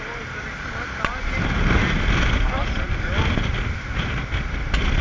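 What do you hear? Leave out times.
Honda SH300 scooter riding in traffic, its engine running under wind noise on the microphone.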